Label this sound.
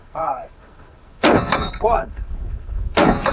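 rifle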